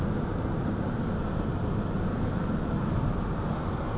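Steady low rumble of road and engine noise heard from inside the cabin of a moving Ford Freestyle.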